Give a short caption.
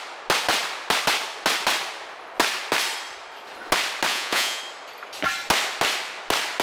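Strings of rapid handgun shots, many fired in quick pairs.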